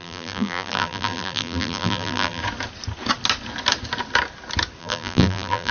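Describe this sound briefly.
Hand-cranked manual die-cutting machine working felt through its rollers.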